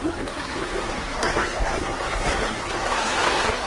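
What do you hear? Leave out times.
Calm sea lapping at a pebble shore, with the voices of bathers chattering in the background.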